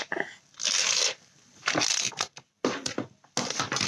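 Rustling, crunching handling noise close to the microphone, coming in irregular bursts about once a second.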